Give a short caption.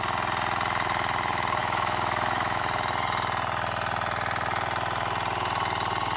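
Engine of a small walk-behind power tiller running steadily under load while its rotary tines churn soil and weeds.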